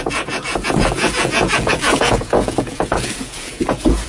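Irregular clicks, knocks and rubbing scrapes of things being handled in a glider cockpit, several a second, with a louder knock about four seconds in.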